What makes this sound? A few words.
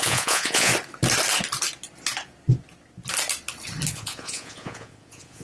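card pack wrapper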